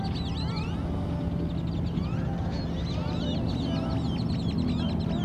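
A flock of birds calling: many quick, overlapping chirps and squeaky whistles running on without a break, over a steady low hum.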